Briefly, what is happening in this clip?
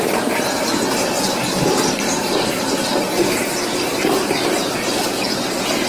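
Kittens' paws and claws scuffling and clicking on a tiled floor and a cardboard scratcher: light, irregular ticks and a few small knocks over a steady hiss.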